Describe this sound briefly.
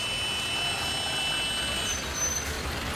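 Street traffic ambience, a low rumble of engines that fades in from silence.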